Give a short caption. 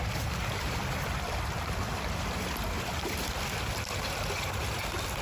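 Wind rumbling on the microphone as a steady low buffeting, with a few faint crunches of footsteps on loose creek gravel.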